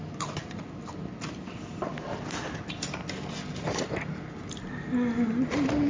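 Cellophane wrapping and a cardboard candy box being handled and opened: scattered light crinkles and clicks. A short hummed voice sounds near the end.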